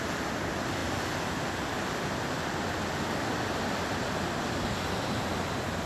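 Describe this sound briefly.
Ocean surf and wind, a steady wash of noise that swells slightly now and then.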